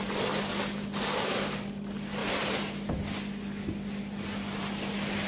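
Plastic bag crinkling and rustling as a welding helmet is pulled out of it, then a single light knock a little over two and a half seconds in as the helmet is set down. A steady low hum runs underneath.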